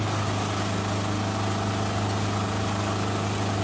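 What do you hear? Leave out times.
Multi-purpose chopper-shredder machine running steadily while leafy green branches are fed in and shredded. It makes a constant loud drone with a strong low hum.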